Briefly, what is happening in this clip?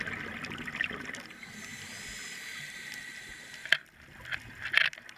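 Scuba diver breathing through an open-circuit regulator underwater.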